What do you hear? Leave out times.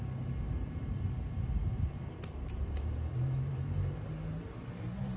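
Steady low rumble of vehicle traffic.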